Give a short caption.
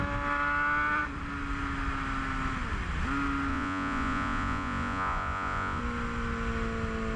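Straight-piped Suzuki GSX-R750 inline-four engine under way. The revs climb and drop again and again with throttle and gear changes.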